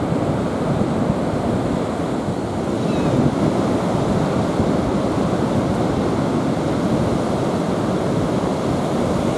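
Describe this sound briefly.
North Sea surf breaking and washing up a sandy beach in a steady, continuous roar, with wind buffeting the microphone.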